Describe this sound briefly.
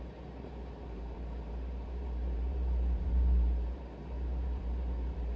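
Low hum from an Audio Research SP9 MkII tube preamp playing through the speakers, its loudness changing as the gain knob is turned.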